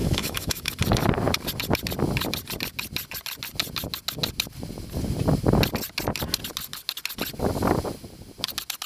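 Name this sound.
cabinet scraper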